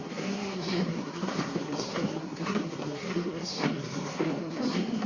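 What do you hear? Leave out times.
A cow being hand-milked into a metal pail: repeated short squirts of milk into the pail, over a steady low background hum.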